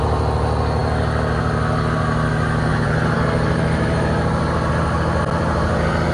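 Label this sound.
truck engine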